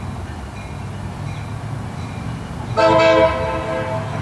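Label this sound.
train horn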